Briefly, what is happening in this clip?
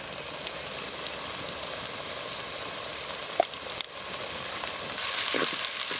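Sliced onions, garlic and dried red chillies sizzling in hot oil in a clay pot while being stirred with a wooden spatula, with scraping from the stirring and a few sharp knocks. The sizzle swells and eases as the pot is stirred.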